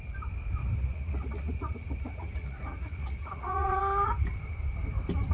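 Chickens clucking in short scattered calls, with one longer, drawn-out pitched call a little past halfway. A steady high tone and a low rumble run underneath.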